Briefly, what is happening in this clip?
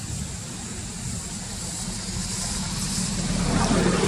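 A motor vehicle passing.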